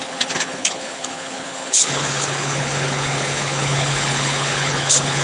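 Electric welder striking an arc about two seconds in with a sharp click, then a steady welding hiss with a low hum as a bead is run on a steel suspension mount.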